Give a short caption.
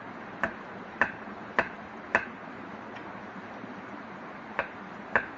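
Chopping wood by hand with a blade.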